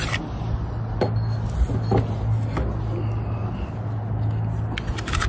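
Handling clicks and scrapes from a Pistelle X-68 CO2 pistol as its stick magazine is taken out: a few scattered clicks, then a quick cluster of clicks near the end. A steady low hum runs underneath.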